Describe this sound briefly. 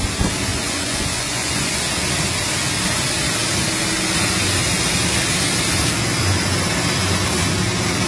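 Steady hiss with a low hum from a CNC fiber laser tube-cutting machine running.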